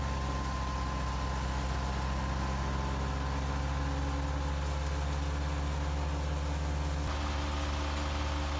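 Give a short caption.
Ford 4610 tractor's three-cylinder diesel engine running steadily, driving a wheat thresher through its PTO shaft. A thin steady high-pitched whine runs over the low engine note.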